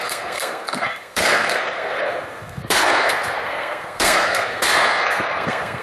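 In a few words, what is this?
gunshot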